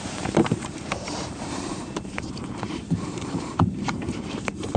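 Caravan electrical plug being handled and pushed into the tow car's towbar socket: a few scattered plastic clicks and knocks, the loudest just before the end.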